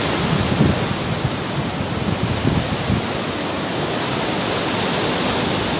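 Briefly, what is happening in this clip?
Indian Ocean surf breaking on a limestone headland and washing through the rocks: a continuous rush of foaming water.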